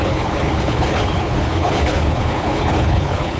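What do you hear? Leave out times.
Train running steadily along a single-track line, heard from inside the cab: a constant low rumble and hum, with scattered clicks of the wheels over the rails.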